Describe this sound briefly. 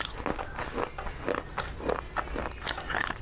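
Pieces of a terracotta clay pot being bitten and chewed.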